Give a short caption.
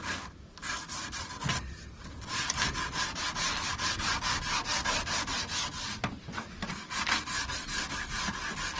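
Sandpaper, 220 grit, rubbed lightly by hand along the varnished edge of a mahogany table: quick back-and-forth strokes, with a few brief pauses.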